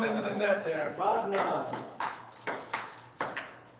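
Ping pong ball in a rally, clicking sharply off the paddles and table about every half second.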